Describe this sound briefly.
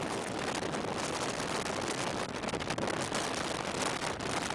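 Heavy wind rushing over the microphone of a camera on a moving motorcycle at road speed, with the motorcycle's running underneath.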